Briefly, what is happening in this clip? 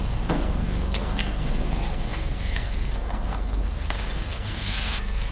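Steady sizzling with faint crackles from a hot ribbed griddle.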